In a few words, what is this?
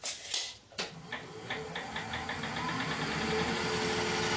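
wood lathe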